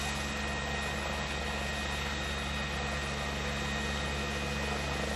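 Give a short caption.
Military helicopter running on the ground before takeoff: its turbine engine and rotor run steadily, a high whine held over the heavy low rotor noise, with no change in pitch or level.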